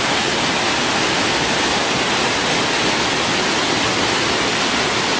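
Waterfall pouring: a steady, even rush of falling water with no breaks.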